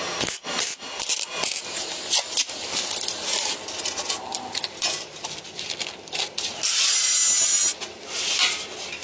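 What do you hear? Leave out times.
Hand tools working material: scraping, cutting and rasping strokes broken by many sharp clicks and knocks.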